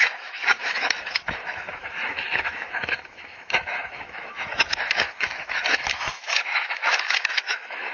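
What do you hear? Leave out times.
Skis scraping over snow, the hiss swelling and easing, with many sharp clicks and knocks throughout.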